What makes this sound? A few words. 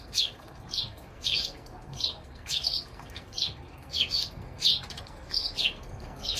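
sparrow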